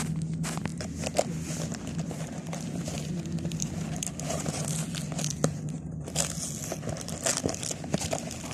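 Plastic mailer packaging and a cardboard product box being handled and opened: crinkling and rustling with many small irregular crackles and clicks. A steady low hum runs beneath it and eases about six seconds in.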